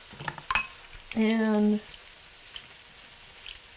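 A metal spoon scraping pressed garlic off a garlic press into a ceramic bowl, with two sharp metallic clicks in the first second and a few faint ticks later over a low steady hiss. A drawn-out spoken "and" comes between them.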